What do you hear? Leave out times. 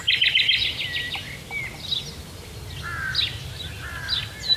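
Common nightingale singing: varied phrases separated by short pauses, mixing rapid runs of repeated notes, trills and pure whistled notes.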